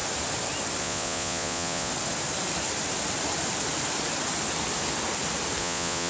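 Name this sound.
stream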